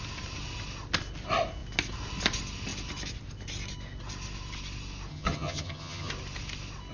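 An elderly hospital patient on oxygen tubing breathes with effort, giving a few short gasps and grunts, with soft rustling and scratching in between.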